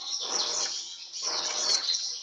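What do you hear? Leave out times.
LT13B 13 kg Turbo top-loading washing machine agitating its load in the rinse cycle at the medium water level.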